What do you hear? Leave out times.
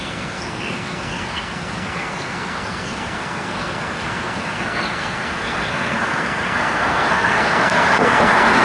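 A vehicle passing by.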